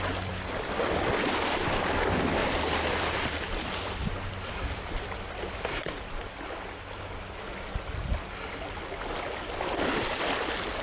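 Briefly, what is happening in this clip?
Shallow creek water running over stones, with wind buffeting the microphone.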